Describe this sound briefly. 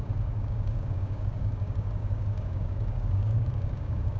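Off-road pickup truck engines running steadily with a low rumble and no clear revving.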